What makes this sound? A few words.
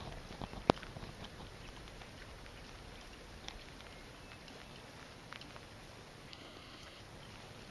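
clicks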